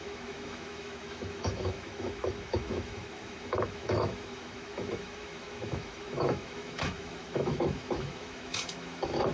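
Irregular knocks and clicks as a lift-kit strut spacer is turned and pushed against the top of a strut assembly, its studs tapping against the spacer while they are lined up with the holes. A steady low hum runs underneath.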